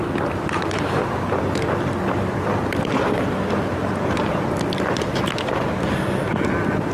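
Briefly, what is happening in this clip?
Scattered sharp pops of baseballs smacking into leather gloves, about a dozen, irregularly spaced. They sit over a steady open-air ballpark background with faint distant voices.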